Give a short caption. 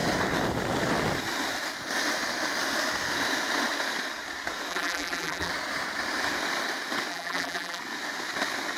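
Wind rushing over the microphone, buffeting harder several times, over the steady hiss and scrape of a snowboard's edge across packed snow.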